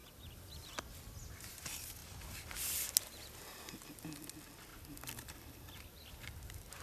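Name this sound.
outdoor ambience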